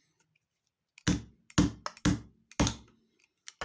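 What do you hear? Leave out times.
About a dozen hard, irregular thuds and knocks of blows on a small yellow Sony speaker's plastic casing.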